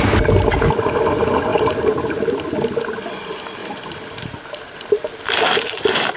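Underwater sound of a scuba dive recorded in the camera housing: a low watery hiss with scattered small clicks, and a burst of a diver's exhaled regulator bubbles lasting under a second, about five seconds in.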